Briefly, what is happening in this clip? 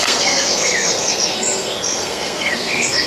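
Dawn chorus: many songbirds singing at once, dense overlapping trills and chirps that go on throughout, with a couple of faint knocks.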